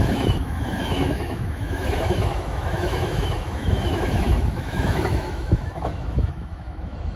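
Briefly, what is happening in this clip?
SBB locomotive-hauled passenger train running past along the platform.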